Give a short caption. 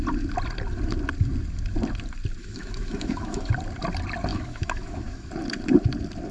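Water sloshing and gurgling on a camera's microphone held underwater, muffled and low, with scattered short clicks.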